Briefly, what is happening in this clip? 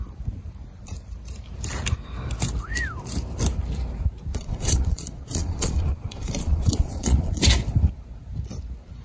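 Fillet knife cutting a queen snapper on a cutting board: irregular short scrapes and crisp ticks as the blade works through the fish's large scales and along the bones.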